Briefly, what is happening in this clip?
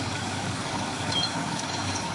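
Automatic bottle washing and label-removing machine running with a steady mechanical clatter.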